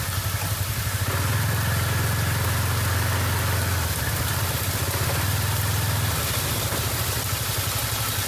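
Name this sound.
vehicle engine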